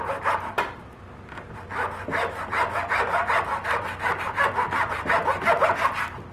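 Fine-toothed hand saw cutting through a small glued-up log of thin hardwood strips, slicing a tile off its end for a guitar rosette: quick short rasping strokes, with a brief pause about half a second in. A single sharp click near the end.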